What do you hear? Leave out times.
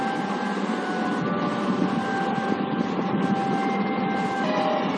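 A film soundtrack heard through the room as it plays on a screen.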